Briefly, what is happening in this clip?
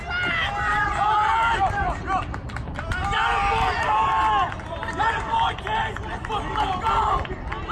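Several people yelling and cheering at once, urging on a baseball runner heading for home plate.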